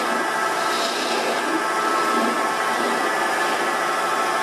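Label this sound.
wood lathe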